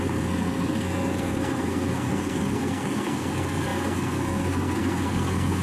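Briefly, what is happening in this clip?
Kubota rice combine harvester's diesel engine running steadily as the machine harvests, with a low, even drone that grows gradually louder.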